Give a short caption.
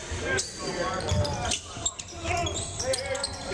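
Basketballs bouncing on a hardwood gym floor during basketball practice, mixed with players' voices and calls, in a large gym hall.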